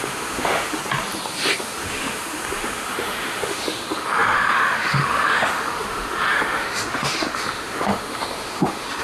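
Handheld garment steamer hissing in uneven bursts as steam is passed over a pinned crochet square, with a few light knocks, the loudest two near the end.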